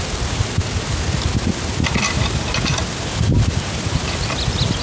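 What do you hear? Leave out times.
Cant hook working an oak log.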